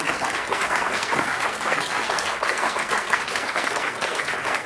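Audience applauding: many pairs of hands clapping at once in a dense, steady patter.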